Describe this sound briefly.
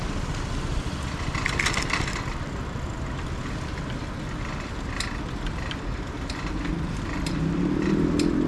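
Road traffic on a city street: a steady mix of passing cars and engines.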